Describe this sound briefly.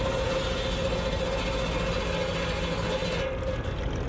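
Ferguson TE20 tractor engine running steadily, driving a circular cordwood saw blade.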